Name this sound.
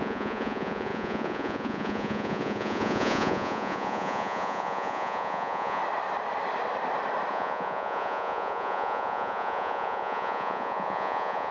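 steam locomotive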